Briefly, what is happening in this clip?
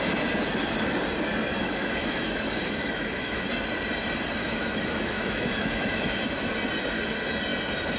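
Freight train cars loaded with containers rolling steadily past at close range, giving a continuous rumble and clatter of steel wheels on rail. Over it runs a steady, high-pitched squeal from the wheels.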